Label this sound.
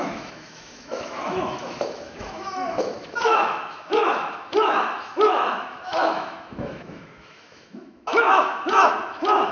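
body falls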